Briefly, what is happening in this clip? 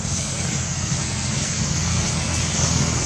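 Steady outdoor background noise: a continuous low rumble with a steady high hiss above it.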